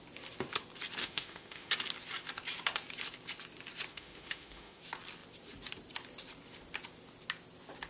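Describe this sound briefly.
Sheet of white paper being folded and creased by hand into an origami water bomb.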